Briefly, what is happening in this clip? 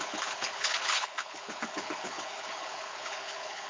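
Steady room hiss with scattered knocks and clatter of objects being handled during packing.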